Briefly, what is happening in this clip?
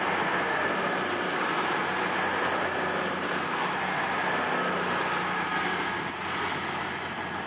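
Class 222 Meridian diesel-electric train departing, its underfloor Cummins diesel engines running under power with a steady whine.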